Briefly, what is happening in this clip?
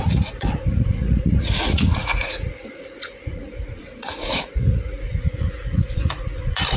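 A metal spoon scraping and clinking against a bowl of rice in several short bursts, over a low uneven rumble.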